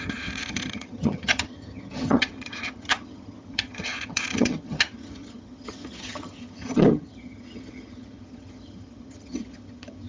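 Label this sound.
bandsaw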